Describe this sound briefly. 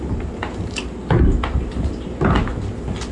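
Kittens' paws thumping and skittering on a hardwood floor as they run, pounce and land.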